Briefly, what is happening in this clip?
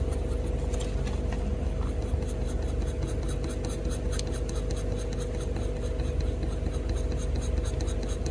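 Faber-Castell Polychromos coloured pencil scratching faintly on hot-press watercolour paper, in quick, even, light strokes as it shades fur, with a steady low hum underneath.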